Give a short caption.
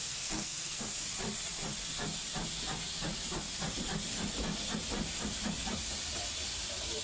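Steam tank locomotive (J72 class 0-6-0T, no. 69023) pulling away under steam.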